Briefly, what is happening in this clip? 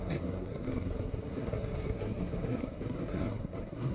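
A BMW G 310 R's single-cylinder engine running steadily at cruising speed, heard together with road noise from the bike-mounted camera's microphone.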